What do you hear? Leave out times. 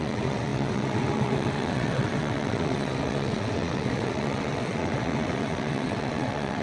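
Steady running noise of an Indian Railways express train heard from on board as it rolls through a rail yard: an even rumble of wheels on track with a faint hum.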